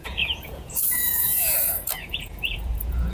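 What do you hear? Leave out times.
Baitcasting reel being cranked.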